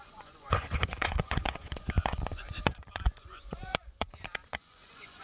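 A dense run of sharp knocks, clatters and crackles close to the microphone, lasting about four seconds from about half a second in, with voices mixed in: handling noise from the camera and harness gear.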